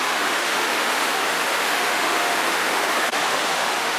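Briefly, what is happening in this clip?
Steady rush of water from a cascade on the Köprü River: an even, unbroken noise of water pouring over rocks.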